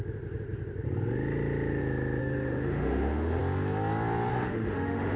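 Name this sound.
motorcycle engine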